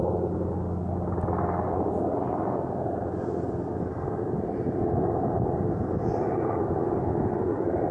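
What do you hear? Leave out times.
Steady distant engine rumble.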